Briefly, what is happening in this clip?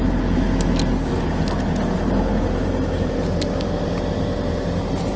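John Deere 135G excavator's diesel engine running steadily.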